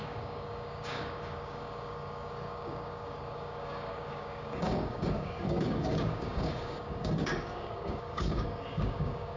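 A steady background hum, then from about four and a half seconds in, irregular heavy clunks and knocks: a quick-change rear differential housing being shifted and bumped against the steel tube chassis as it is worked loose by hand.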